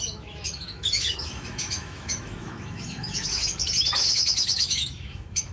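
Many cage birds in a mixed aviary of parakeets and finches chirping and squawking. About three seconds in, a louder stretch of dense high chatter begins, lasting nearly two seconds. A few short clicks are scattered through it.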